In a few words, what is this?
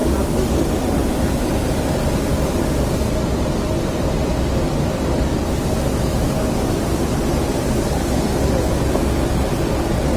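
background noise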